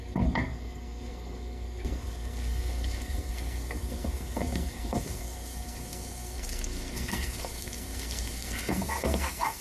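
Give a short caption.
Wooden spatula knocking and scraping a few times against cookware.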